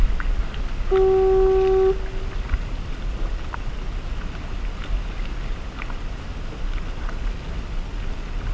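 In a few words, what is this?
foghorn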